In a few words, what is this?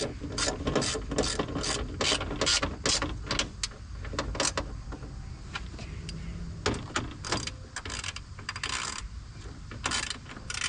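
mechanism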